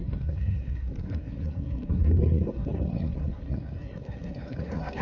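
Yanmar 2QM15 two-cylinder marine diesel running steadily while its cooling water splashes out of the wet exhaust into the sea: the sign that the raw-water pump is working. There is a brief low thump about two seconds in, and the splashing grows louder and more rapid near the end.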